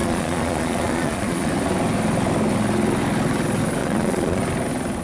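Firefighting helicopter hovering low with its snorkel hose lowered: steady rotor and engine noise with a thin high whine above it, fading near the end.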